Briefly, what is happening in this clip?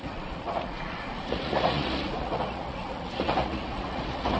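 Nankai electric train running, heard from on board: a steady rumble of wheels on rail, broken by scattered knocks and clicks from rail joints and points.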